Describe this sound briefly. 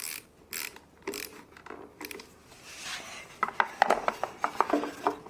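Handling noises as a small sealed lead-acid battery is fitted into a plastic junction box and its terminal wire is connected: scattered clicks and knocks.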